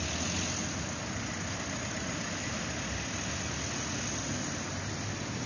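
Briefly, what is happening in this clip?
Road traffic: small cars driving slowly around a roundabout one after another, their engines and tyres making a steady hum that swells as each car passes close.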